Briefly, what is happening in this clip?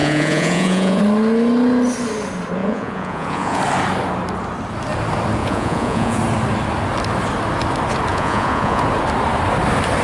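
Sports car engines revving as cars pull away one after another: a rise in revs early on, a steady stretch, two quick throttle blips.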